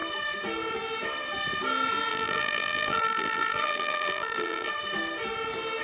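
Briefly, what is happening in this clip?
Fire engine siren sounding, its tone switching back and forth between a higher and a lower note.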